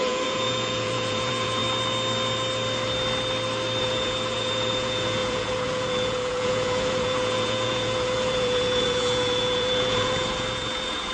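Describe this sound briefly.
Vacuum cleaner running with a steady whine over a rushing hiss, its suction driving a LEGO DOHC vacuum engine.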